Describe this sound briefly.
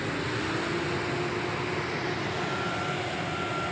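Heavy truck's diesel engine straining under load as it pulls through deep mud, its pitch rising and holding.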